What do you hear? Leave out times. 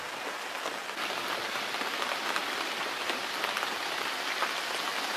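Chicken pieces deep-frying in hot oil in an iron wok: a steady sizzling hiss that steps louder and quieter from shot to shot.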